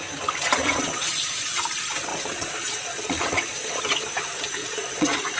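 Tap water running into a plastic basin of water in a sink while a hand swishes and rubs pieces of raw pork tail under it, with small splashes, washing the meat.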